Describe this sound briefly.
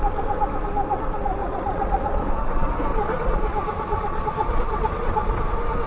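Electric bike motor whining steadily while riding, a two-tone whine that wavers slightly with speed, over a low rumble of wind and tyres on dirt.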